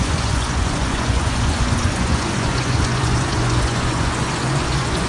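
Fountain jets spraying into a shallow ornamental pool: a steady hiss and splash of water.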